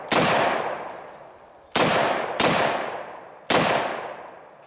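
Ruger Mini-14 semi-automatic rifle in .223 firing four shots at an uneven pace, two of them about half a second apart. Each crack is followed by a long echo that dies away over about a second.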